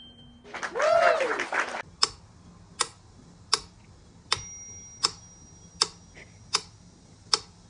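A kitten's meow that rises and falls. It is followed by a run of evenly spaced sharp clicks, about one every three-quarters of a second, a few of them with a short bell-like ring.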